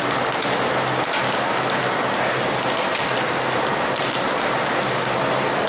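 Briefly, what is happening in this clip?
Raw marbled beef rib cuts sizzling on a wire grill over charcoal: a steady hiss broken by frequent, irregular sharp crackles and pops.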